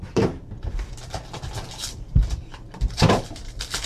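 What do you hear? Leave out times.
Clear plastic wrap crinkling and rustling as hands pull it off a trading-card box and pack, in a string of short crinkles.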